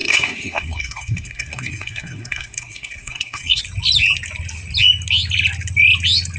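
Small birds chirping in a run of short, quick calls that start about halfway through and are the loudest sound. Beneath them, faint sloshing and dripping of water and mud as a bamboo fish trap is worked into a muddy canal bed.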